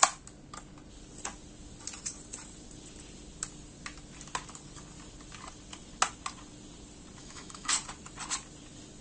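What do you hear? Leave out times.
Irregular sharp plastic clicks and taps from hands handling a DJI Mini 2 drone, working its arms and body and taking out its battery.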